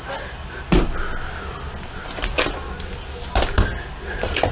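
Handling noise on a tabletop as card boxes and packs are moved: a sharp knock about half a second in, then several lighter knocks and clicks.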